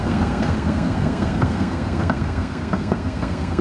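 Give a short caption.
Articulated low-floor tram passing, its steel wheels running on the rails with a steady rumble.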